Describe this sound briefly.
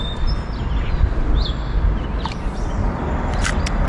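Small birds chirping in short, scattered calls over a steady low outdoor background.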